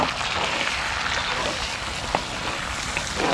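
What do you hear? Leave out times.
Beaten eggs sizzling in hot oil in a cast-iron skillet, with a few sharp knocks of a utensil as they are stirred.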